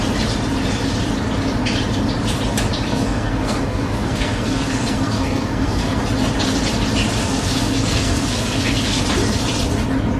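Kitchen tap running into a sink with dishes clinking, the water shutting off near the end.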